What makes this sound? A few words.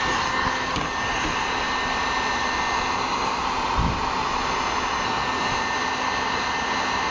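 heat gun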